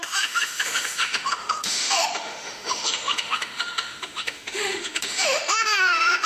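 A baby laughing hard, in repeated belly laughs and squealing giggles that swoop up and down in pitch, growing stronger in the second half.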